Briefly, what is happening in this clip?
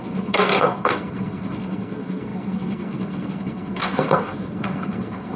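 Wax crayons scratching and rubbing on paper as two people colour, with scattered short clicks and taps.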